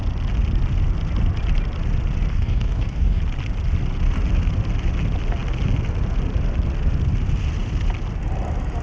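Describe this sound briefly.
Steady noise from a small action camera mounted low on a moving bicycle's frame: wind on the microphone, tyre and road vibration, and rattle from the mount.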